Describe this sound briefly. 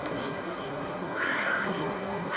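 Crow cawing harshly at two cats, scolding and harassing them.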